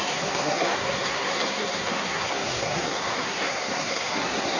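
Handheld electric router running steadily, its spinning bit cutting into a wooden panel to rout out relief carving.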